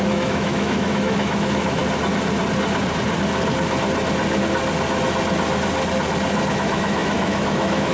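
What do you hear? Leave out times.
CLAAS Lexion 770 combine harvester, with its Mercedes-Benz 15.6-litre six-cylinder diesel, running steadily under load while cutting and threshing rice. It is a loud, constant machine drone with a low held hum.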